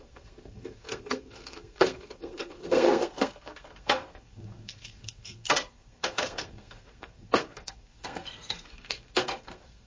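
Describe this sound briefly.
Rummaging through a pile of things: small hard objects knocking and clinking against each other in a string of irregular sharp clicks, with a few louder clusters of clatter.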